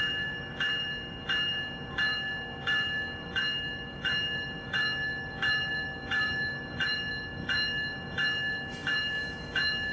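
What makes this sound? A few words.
locomotive bell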